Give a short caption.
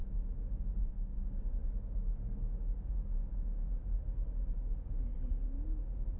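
Steady low road and engine rumble of a moving car, heard from inside the cabin, with a faint engine hum that rises and fades now and then.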